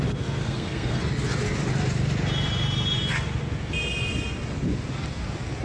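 Road traffic: vehicle engines running with a steady low rumble, and two short high-pitched tones about two and a half and four seconds in.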